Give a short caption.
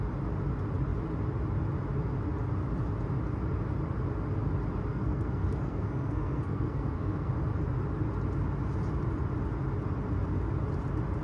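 Steady cabin noise of an Airbus A220-300 in flight: the constant low rush of airflow and the Pratt & Whitney PW1500G geared turbofan engines, holding an even level throughout.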